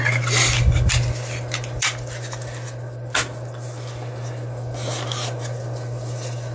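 Hands handling lighter cases: a short rustle, then three sharp clicks of plastic and metal cases about a second apart, over a steady low hum.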